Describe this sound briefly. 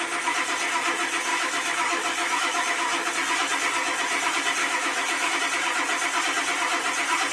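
Starter motor cranking a 1991 Ford F-250's 7.3-litre IDI diesel V8 on a cold start.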